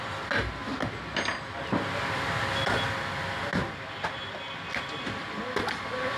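Butcher's cleaver chopping into a cow's head on a wooden chopping block: a string of sharp, irregular chops, roughly one or two a second, the loudest about two and a half seconds in.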